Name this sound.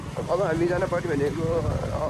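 voice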